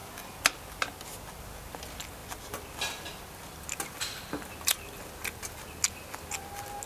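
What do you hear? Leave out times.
Eating sounds: a mouthful of rice noodles being chewed, with scattered sharp clicks and ticks from chopsticks and mouth.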